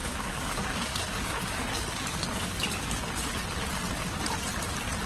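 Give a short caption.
Steady rain falling on glazed earthenware jangdok crocks and their lids, with scattered single drops ticking on the pottery.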